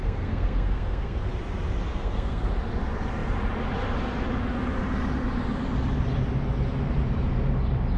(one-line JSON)
{"title": "dawn window, Karl Liebknecht Straße, Berlin, Germany - sunrise at 04:54", "date": "2013-05-27 04:53:00", "description": "sunrise sonicscape from open window at second floor ... for all the morning angels around at the time\nstudy of reversing time through space on the occasion of repeatable events of the alexanderplatz ambiance", "latitude": "52.52", "longitude": "13.41", "altitude": "47", "timezone": "Europe/Berlin"}